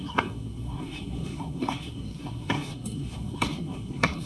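A spoon stirring a liquid mix in a plastic measuring cup, giving faint irregular clicks as it knocks against the cup, roughly one every half second to second.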